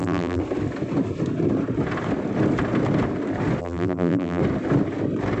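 Rumble of a vehicle driving over a rough dirt track, with wind buffeting the microphone. It is a steady, ragged noise with no clear engine tone.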